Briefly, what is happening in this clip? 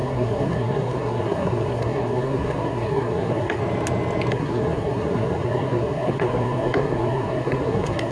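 Thick chili of beans, tomatoes and ground turkey being stirred in a crock pot with a spoon, with a few sharp clicks as the spoon knocks against the pot. A steady hum runs underneath.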